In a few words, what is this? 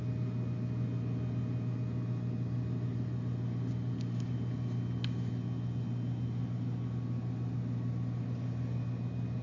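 machine hum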